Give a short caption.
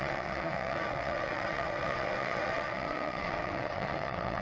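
Dirt-track race car's engine running hard at racing speed, a loud, steady drone heard from inside the open cockpit, with wind and track noise mixed in.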